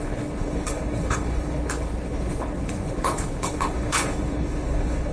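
Small metallic clicks and ticks of an Allen wrench and screws working against a metal radio cage: about nine irregular sharp ticks, bunched together between three and four seconds in, the loudest just after four seconds.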